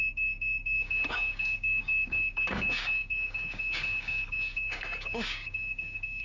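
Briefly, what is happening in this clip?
Smoke alarm sounding: a shrill, fast, regular beeping, set off by smoke from burning toast. Short clattering noises sound over it.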